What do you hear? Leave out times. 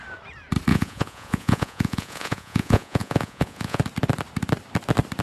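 Aerial fireworks going off.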